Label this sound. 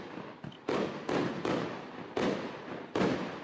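firework cake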